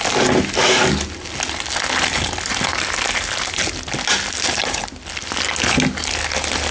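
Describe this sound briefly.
Slime being squished, pressed and stretched by hand, giving sticky crackles, clicks and pops.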